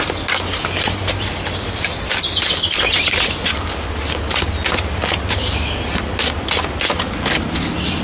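A deck of tarot cards shuffled and handled by hand: a run of quick, irregular card clicks and flutters. A bird chirps briefly about two seconds in.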